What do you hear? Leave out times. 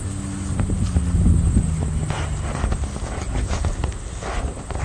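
Footsteps on grass from someone walking while filming, a scatter of soft, irregular thuds.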